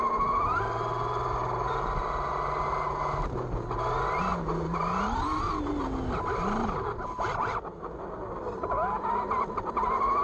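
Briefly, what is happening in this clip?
Electric motor of a Losi 22S-SCT RC short-course truck whining as it drives on pavement, its pitch rising with each burst of speed, several times, over a low steady rumble.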